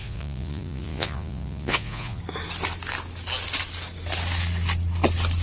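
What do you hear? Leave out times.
Footsteps crunching and rustling at an irregular pace over rough cemetery ground, over a steady low hum.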